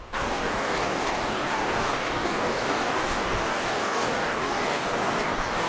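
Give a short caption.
River rapids rushing.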